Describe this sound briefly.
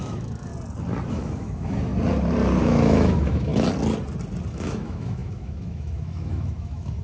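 Large touring motorcycles riding past one after another, their engines running loud.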